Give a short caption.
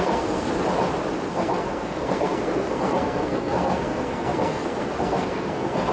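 Passing train.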